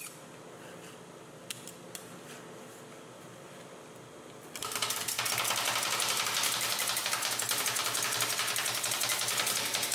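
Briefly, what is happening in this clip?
Two metal spatulas chopping ice cream and crushed potato chips on a steel cold plate, a fast, even run of metal-on-metal taps.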